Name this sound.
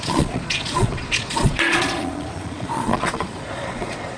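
bicycle pump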